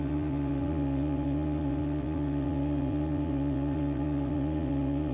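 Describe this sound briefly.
A small motorboat's engine running at a steady cruising speed, its note holding even.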